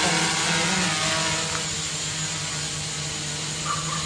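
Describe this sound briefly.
Homemade 3D-printed quadcopter's motors and propellers buzzing in flight, the pitch wavering up and down as the rotor speeds change.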